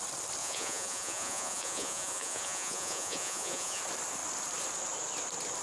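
Irregular small pops and crackles from a wood-burning camp stove with lamb cooking over the flames, fat spitting into the fire, over a steady high insect drone.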